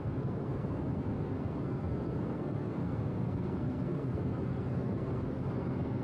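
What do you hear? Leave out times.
Car cruising at Autobahn speed: steady road and wind noise with a low, even hum underneath.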